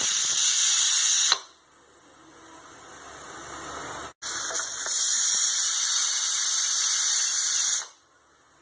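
Pressure cooker on a gas burner letting off steam through its weighted whistle valve, a sign that it has come up to pressure. A loud, steady steam hiss cuts off suddenly about one and a half seconds in; a second release of about three seconds starts past the middle and also cuts off sharply.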